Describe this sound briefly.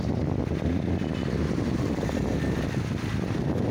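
A small motorcycle riding along at steady speed, its engine and road noise mixed with wind rushing over the microphone in a continuous low rumble.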